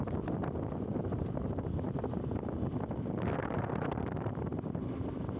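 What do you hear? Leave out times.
Wind buffeting the phone's microphone on a moving motorcycle, over a steady rumble of engine and road noise.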